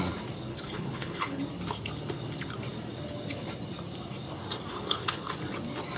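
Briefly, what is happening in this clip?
Metal fork clicking and scraping against a ceramic plate as slices of mango are picked up and eaten, in scattered short clicks.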